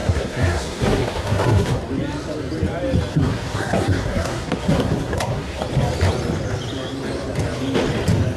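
Radio-controlled stock-class short-course trucks racing on an indoor track, with scattered sharp clacks of the trucks crashing and landing, the loudest about three seconds in. A steady murmur of voices fills the hall.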